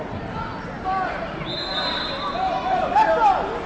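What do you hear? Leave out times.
Indistinct shouting and chatter of coaches and spectators echoing in a large gym. Short high squeaks come a handful of times.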